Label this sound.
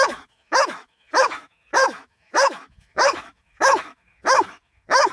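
dog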